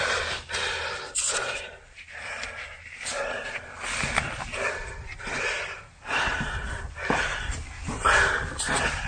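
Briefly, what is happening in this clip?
A man breathing hard and panting as he crawls on his knees through a low, narrow tunnel, with frequent scuffs and scrapes of knees and hands on the dirt floor.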